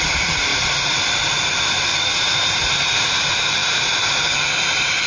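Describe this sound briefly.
Airbus A319 jet engines running at idle on the ramp: a steady, rushing hiss with a high whine.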